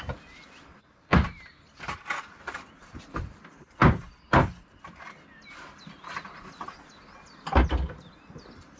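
Flat wooden boards knocking and clattering as they are lifted and stacked by hand: four loud sharp knocks with lighter taps and scrapes between.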